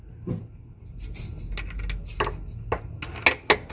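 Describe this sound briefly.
Metal hand tools clicking and clanking against the rear motor mount bolts and bracket as the bolts are loosened, in scattered clusters of sharp metallic clicks with quiet gaps between.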